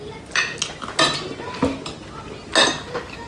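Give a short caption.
Metal spoon and fork clinking and scraping against ceramic dinner plates while eating: a few sharp clinks spread across the moment, with quiet between them.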